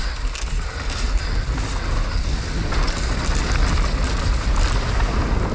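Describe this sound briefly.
Steady heavy rumble and buffeting of wind on a helmet- or bike-mounted GoPro's microphone during a downhill mountain-bike run, with the bike's rattle and tyre noise on a wet, muddy trail.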